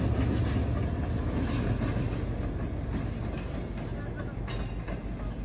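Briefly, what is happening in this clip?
A diesel locomotive passes.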